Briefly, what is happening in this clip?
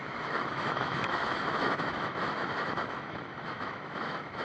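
Steady road and wind noise of a vehicle driving through city traffic, an even hiss with no distinct engine note.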